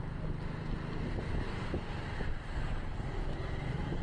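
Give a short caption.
Motorcycle riding through city traffic: the bike's engine runs steadily under wind and road noise, with other vehicles around it.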